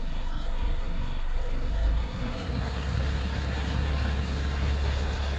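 Sailboat's inboard diesel engine running steadily, its note shifting about two seconds in as a little throttle is given. It runs smooth again after the diesel bug was cleared from its fuel system.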